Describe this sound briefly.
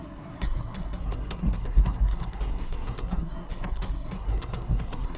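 Typing on a computer keyboard.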